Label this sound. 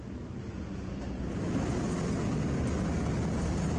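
truck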